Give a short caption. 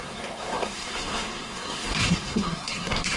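Irregular clinks and knocks of people eating, utensils and dishes, scattered through, with a few short clucking calls in between.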